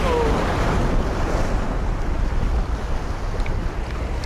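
Surf washing and breaking over rocks, with wind buffeting the microphone.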